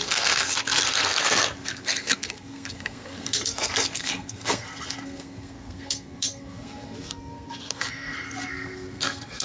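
Rustling and crinkling for about a second and a half near the start, then scattered small clicks and taps over a faint steady hum.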